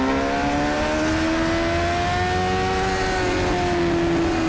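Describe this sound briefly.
Yamaha YZF600R inline-four running through a Two Brothers C2 exhaust, heard right beside the muffler while riding.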